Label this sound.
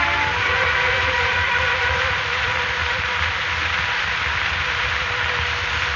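orchestra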